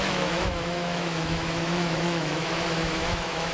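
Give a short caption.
A small multirotor drone's motors and propellers running steadily, heard from its own onboard camera, with a hum whose pitch wavers slightly as it manoeuvres, under a hiss of wind.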